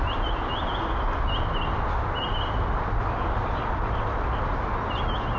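A bird calling in short, repeated rising chirps, about two a second, over a steady rumble of distant traffic; the chirps pause in the middle and start again near the end.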